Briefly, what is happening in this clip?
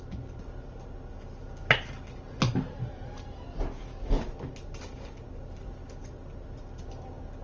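Trading-card packs and cards handled on a tabletop: a few sharp taps and clicks.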